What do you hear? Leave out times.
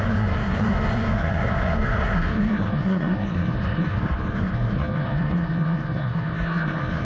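Motorcycle engine running under way, its pitch rising and falling with the throttle.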